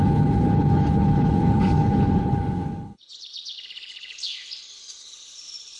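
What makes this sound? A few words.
airplane cabin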